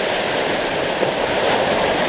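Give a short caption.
Sea surf breaking and washing up over the sand in the shallows.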